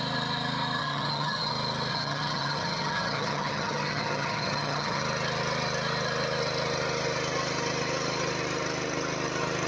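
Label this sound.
power tiller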